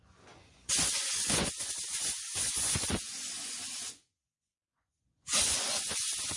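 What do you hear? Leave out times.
Two long hissing blasts from a handheld spray or air nozzle aimed at the lathe's drill chuck and bar end.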